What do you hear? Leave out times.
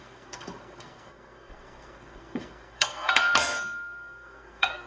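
Kitchen utensils, metal tongs among them, clinking and knocking against ceramic plates on a counter.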